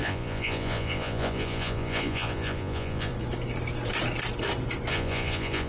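Close-miked chewing of a mouthful of gimbap: irregular soft clicks and smacks, bunching up about three and a half seconds in, over a steady low electrical hum.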